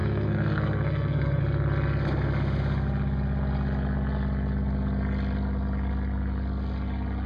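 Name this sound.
boat motor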